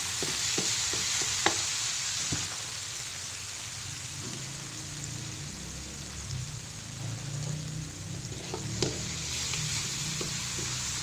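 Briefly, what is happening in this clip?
Ground chilli spice paste frying in hot oil in an aluminium wok, sizzling steadily, with a spatula scraping and clicking against the pan as it is stirred.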